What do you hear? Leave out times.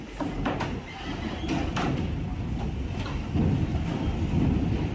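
Heavy multi-axle tronton truck driving off a ferry over the steel loading ramp, its engine rumbling low while its wheels roll across the ramp plates.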